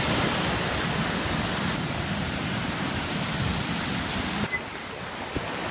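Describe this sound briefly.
Ocean surf breaking on rocks and the shore, a steady wash that swells and fades, with wind buffeting the microphone; the sound changes abruptly several times.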